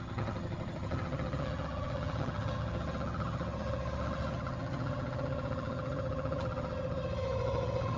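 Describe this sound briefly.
A few scattered knocks and clicks.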